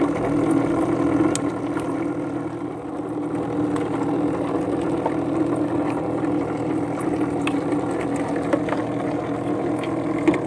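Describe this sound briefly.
Small boat engine running steadily at an even speed, with a few faint clicks.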